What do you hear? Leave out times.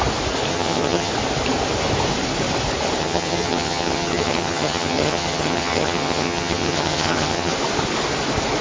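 Steady rush of flowing stream water.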